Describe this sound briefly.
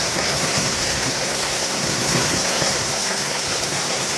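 Steady rushing, splashing water in a koi pond, with koi churning and gulping at the surface amid aerated, bubbling water. A faint steady hum runs underneath.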